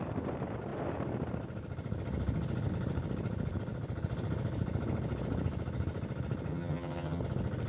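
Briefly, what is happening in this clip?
Outrigger boat's engine running steadily under way.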